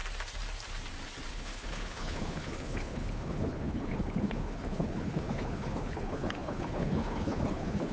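Rain falling on a wet track and onto the onboard camera: a steady hiss over a low rumble, slowly growing louder, with a few faint clicks.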